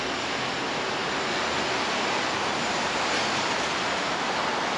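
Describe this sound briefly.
An R160B subway train with Siemens propulsion pulling out of the station and picking up speed, with a steady rumble of wheels on rail.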